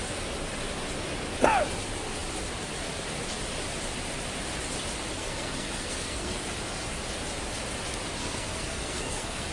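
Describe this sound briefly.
Steady hiss of heavy rain falling.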